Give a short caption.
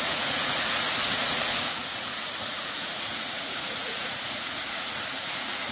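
A waterfall.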